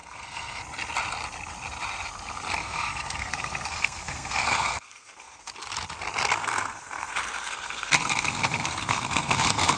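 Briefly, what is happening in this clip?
Plastic toy dump truck's wheels rolling along rough concrete as it is pushed by hand, in several stretches that start and stop abruptly.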